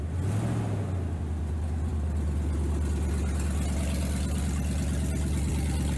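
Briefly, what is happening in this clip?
A Toyota Tundra's engine idles loudly through an open exhaust, where its catalytic converters have been cut out.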